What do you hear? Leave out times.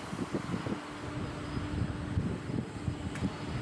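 Boeing 787 airliner's Rolls-Royce Trent 1000 turbofan engines at takeoff power: a loud, steady rush of jet noise with a held droning tone and an uneven low rumble as the aircraft rolls and climbs away.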